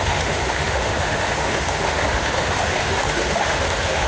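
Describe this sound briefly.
Shallow creek running fast over rocks and stones, a steady rushing and babbling.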